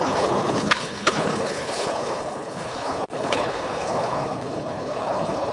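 Skateboard wheels rolling steadily over concrete. Two sharp clacks come about a second in and another around three and a half seconds.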